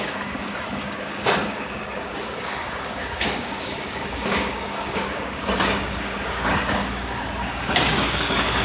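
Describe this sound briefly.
Rear-loading garbage truck's diesel engine running steadily, with sharp metal clanks and knocks at intervals from the rear hopper and dumpster.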